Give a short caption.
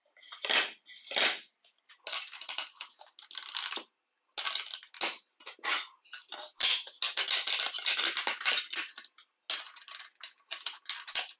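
Metal parts and hand tools clinking, clicking and scraping against a circular saw's aluminium housing as it is reassembled: a hex key, the arbor flange and the saw blade being fitted.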